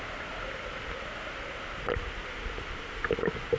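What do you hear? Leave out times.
Muffled underwater sound from a camera submerged in shallow sea: scattered sharp clicks and knocks.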